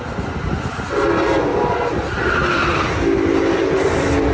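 NJ Transit multilevel double-deck coaches rolling past at close range, their wheels rumbling on the rails. Steady humming tones rise above the rumble from about a second in and again later.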